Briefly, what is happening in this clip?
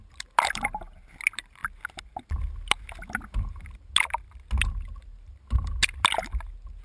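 Water slopping and splashing against a kayak's hull and a low-mounted camera that dips under the surface, over a constant low rumble, with many sharp, irregular knocks and splashes.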